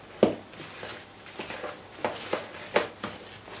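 A hand mixing a wet vegetable batter in a plastic bowl: a few short squelches and soft taps against the bowl, the loudest about half a second in.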